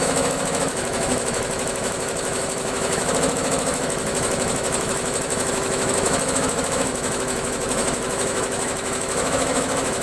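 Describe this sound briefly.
HSW single-head 12-needle computerized embroidery machine stitching: the needle bar hammers rapidly and the motor hums steadily, with its pitch stepping slightly as the frame moves.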